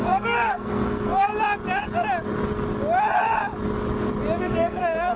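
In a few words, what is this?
paramotor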